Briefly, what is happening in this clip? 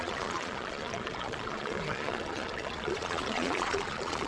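River water flowing steadily, a continuous rushing and splashing.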